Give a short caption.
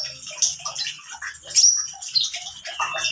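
Male konin (Van Hasselt's sunbird) singing full out ('nembak'): a rapid string of short, high twittering chirps and trills with hardly a break, over trickling water.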